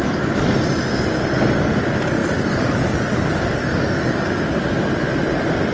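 Steady running noise of a moving road vehicle, a mix of engine, tyre rumble and wind, holding an even level throughout.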